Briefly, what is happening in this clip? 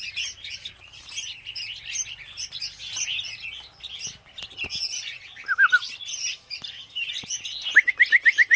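A cage-full of young red-whiskered bulbuls chirping continuously in high, overlapping calls.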